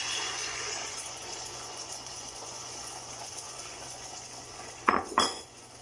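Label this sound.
egg frying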